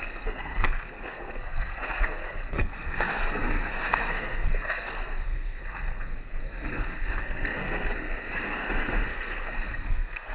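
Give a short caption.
Shallow sea water sloshing and splashing, with uneven surges in loudness and a couple of sharp knocks.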